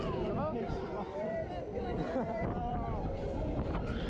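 Riders on a swinging fairground thrill ride shouting and shrieking, their voices sliding up and down in pitch, over heavy wind buffeting on the microphone.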